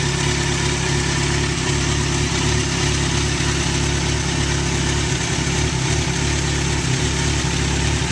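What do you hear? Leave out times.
Kawasaki Z1000SX's inline-four engine idling steadily through an aftermarket slip-on exhaust, with no revving.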